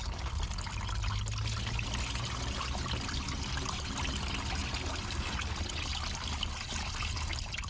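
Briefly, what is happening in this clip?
Water pouring out of the drain hole of a Caterpillar 977 crawler loader's engine oil pan into a drain pan.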